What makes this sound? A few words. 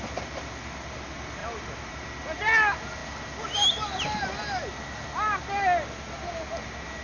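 building fire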